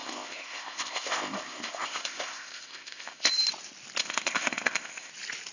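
Water splashing and sloshing as a dog wades and swims in a shallow creek, with a brief high squeak about three seconds in. About three and a half seconds in comes a quick run of sharp flapping strokes, a duck flushing off the water.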